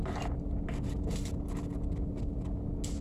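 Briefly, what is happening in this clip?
A steady low hum with a held tone throughout.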